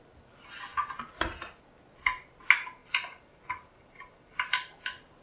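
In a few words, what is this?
pasta machine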